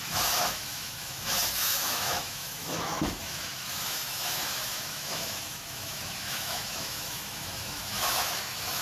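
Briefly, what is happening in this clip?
Hot-water carpet extraction wand spraying and vacuuming carpet, giving a steady hiss.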